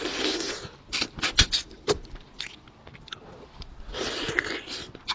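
Close-up eating sounds of a braised rabbit head being torn apart and eaten: quick wet mouth clicks and smacks of chewing, with two longer breathy stretches, one at the start and one about four seconds in.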